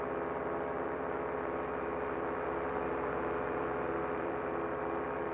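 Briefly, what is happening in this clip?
Solo 210 single-cylinder two-stroke paramotor engine and propeller running steadily in cruise flight, a constant drone with a regular pulsing beat in it.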